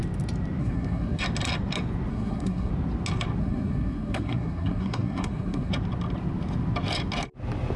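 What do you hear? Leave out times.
Small metal hardware clinking and tapping, a few scattered clicks at a time, as bolts, washers and nuts are handled and threaded into a steel mounting plate, over a steady low hum.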